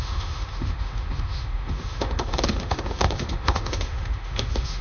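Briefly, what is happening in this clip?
Typing on a computer keyboard: scattered, irregular key clicks.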